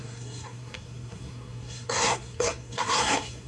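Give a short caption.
Kitchen knife scraping chopped food off a bamboo cutting board in several short strokes.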